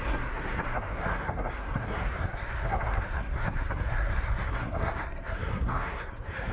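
Wind buffeting the microphone in a constant low rumble, with many short clicks and rattles from a mountain bike ridden fast over rough ground.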